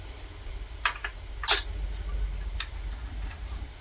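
A few light clicks, the loudest about one and a half seconds in, as a telescoping magnetic pickup tool is worked into the engine's head to fish out a loose pushrod.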